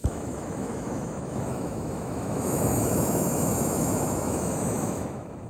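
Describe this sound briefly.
Backpacking gas stove on a Jetboil Jetpower canister.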